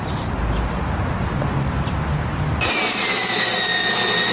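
Low steady traffic rumble, then about three seconds in an electric paper shredder starts up suddenly and runs with a high motor whine as it shreds paper.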